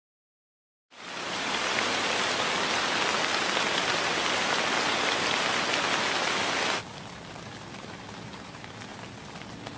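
Heavy rain falling steadily, fading in quickly about a second in. About seven seconds in it drops abruptly to a quieter steady rain.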